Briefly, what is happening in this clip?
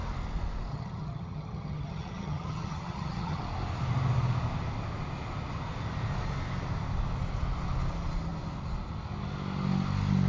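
Loud engine noise that swells and fades in waves, with a deep hum that changes pitch.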